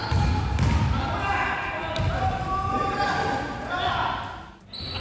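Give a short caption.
A basketball bouncing on a hardwood gym floor, with players' voices calling out and short sneaker squeaks, all echoing in a large gymnasium.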